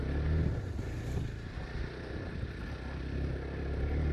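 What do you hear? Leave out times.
Hero Xpulse 200's single-cylinder four-stroke engine running as the motorcycle is ridden off-road, the revs rising and falling with the throttle, over the knocks and rattle of the rough trail.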